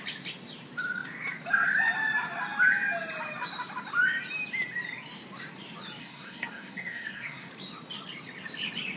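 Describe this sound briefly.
Birds chirping and singing: many short overlapping calls and gliding notes, over a steady high whine.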